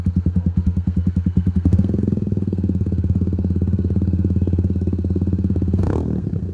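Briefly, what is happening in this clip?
Kawasaki W175's air-cooled single-cylinder four-stroke idling through an aftermarket Rockvan exhaust with an even, steady beat.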